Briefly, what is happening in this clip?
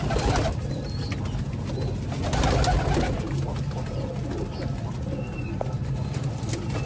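Domestic pigeons cooing in a loft.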